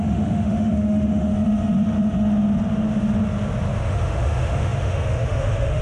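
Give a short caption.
Brushless motors of a 5-inch FPV racing quadcopter (iFlight Xing 2207 1800KV) whining at a steady cruising throttle, with heavy wind rush over the onboard GoPro's microphone.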